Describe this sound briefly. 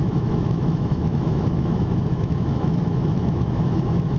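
Steady cabin noise inside a Boeing 777-300ER climbing: a low, even rumble from its GE90-115B turbofans at climb thrust, mixed with the rush of air past the fuselage.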